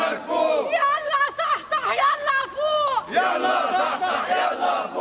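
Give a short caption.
A woman shouting protest chants, with a crowd of voices chanting and shouting along.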